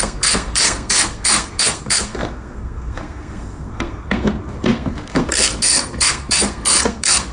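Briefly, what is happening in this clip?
Small hand ratchet with an extension and Torx T27 bit, its pawl clicking as it backs out three windshield bolts.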